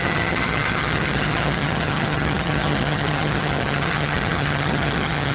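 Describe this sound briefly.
Kawasaki ZX-10R's inline-four engine running at steady road speed under a loud rush of wind and wet-road noise.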